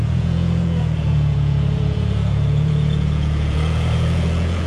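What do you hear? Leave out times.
Compact farm loader's engine running, its speed rising and falling a few times as it drives, with a few sharp clanks and rattles.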